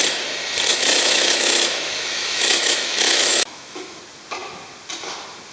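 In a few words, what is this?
jackhammer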